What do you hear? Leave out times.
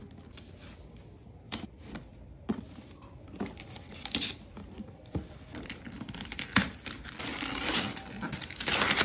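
Gift wrapping paper being torn and crinkled off a box.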